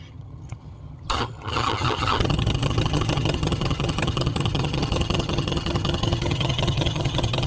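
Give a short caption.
2016 Harley-Davidson Forty-Eight's 1200 cc air-cooled V-twin, fitted with an aftermarket muffler, being started.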